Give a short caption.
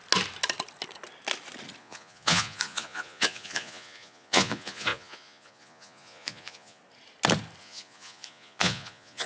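Dry dead branches on a fallen conifer being chopped with a hatchet and snapped off by hand.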